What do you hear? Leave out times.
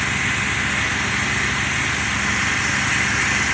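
Fire engine running steadily at the fireground, a constant low engine drone.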